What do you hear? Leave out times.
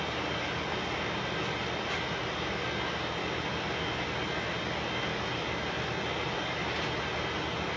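A steady rumbling hiss runs throughout.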